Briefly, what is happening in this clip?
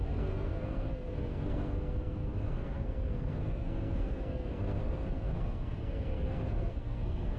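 Yamaha MT-07's parallel-twin (CP2) engine running hard under load at fairly steady revs, the pitch wavering with small rises and dips, over heavy wind rumble on the microphone.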